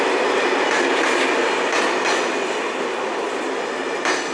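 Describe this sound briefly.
Electric-locomotive-hauled passenger train of Corail coaches running past close by.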